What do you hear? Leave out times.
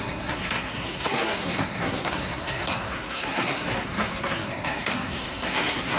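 Hinge joint field fence machine running.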